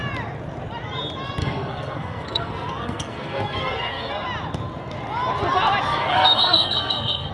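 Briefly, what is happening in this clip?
Indoor volleyball rally in a large hall: players shouting calls over a steady background of hall chatter, with sharp ball contacts.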